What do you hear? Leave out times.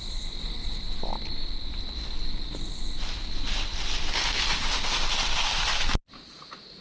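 Insects trilling steadily at a single high pitch.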